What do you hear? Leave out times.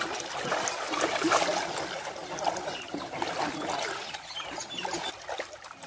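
Legs wading through knee-deep water, the water sloshing and splashing irregularly with each step.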